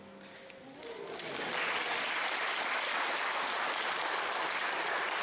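The last held chord of choir and strings dies away, then audience applause swells in about half a second in and holds steady, starting to fade near the end.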